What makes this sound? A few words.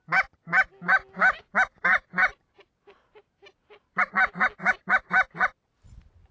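goose call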